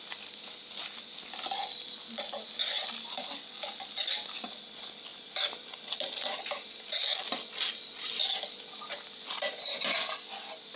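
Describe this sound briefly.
Chapati frying in oil in a non-stick pan, with a metal spoon scraping and tapping as it spreads the oil over the flatbread.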